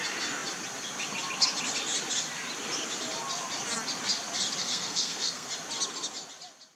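Outdoor bush chorus: a steady high insect hum with many short, high bird chirps over it, fading out near the end.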